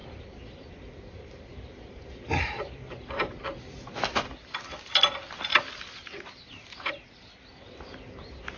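A scattering of short, irregular metallic clicks and knocks as a spanner and small parts are handled at a mini excavator's crawler track frame, starting about two seconds in and dying away a few seconds later.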